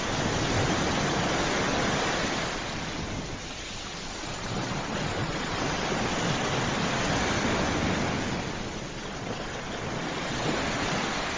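Ocean surf: waves breaking and washing on a shore, the rushing noise swelling and ebbing about every three to four seconds.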